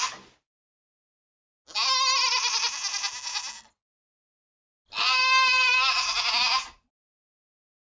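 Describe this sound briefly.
Goat bleating.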